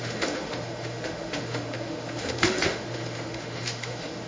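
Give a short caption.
Plastic-gloved hands pressing mashed potatoes into a pumpkin sitting on crumpled aluminium foil.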